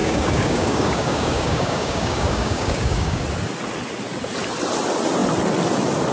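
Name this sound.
ocean surf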